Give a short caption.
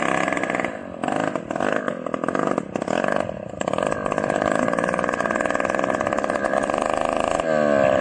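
Small engine of a homemade minibike running.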